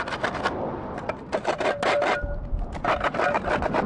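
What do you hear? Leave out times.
Flat shovel blade scraping dirt and grass off a concrete sidewalk in quick runs of short strokes.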